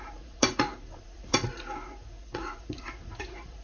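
Metal spoon clinking and scraping against a ceramic bowl while stirring and scooping cereal flakes in milk, with about five separate clinks.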